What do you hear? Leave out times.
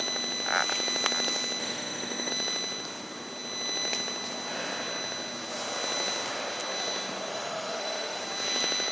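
Steady background hiss with faint, thin high-pitched tones running through it and a few soft clicks: room tone in a quiet space.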